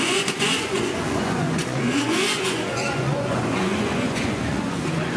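Drag-racing cars' engines (a Mercedes-AMG and a Chevrolet Corvette V8) revving at the start line, their pitch rising in three sweeps a couple of seconds apart over a steady running sound.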